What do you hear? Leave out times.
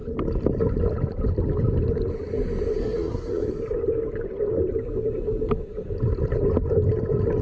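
Scuba breathing heard underwater through a camera housing: a steady, muffled rumble of regulator bubbles and water.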